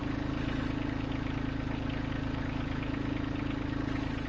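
Kubota LX2610 compact tractor's three-cylinder diesel engine idling steadily.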